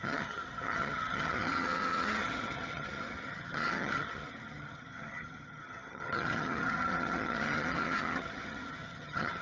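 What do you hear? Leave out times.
Dirt bike engine heard from a helmet-mounted camera, revving up hard and backing off over and over as the rider accelerates out of corners and rolls off into the next, with a few sharp knocks in between.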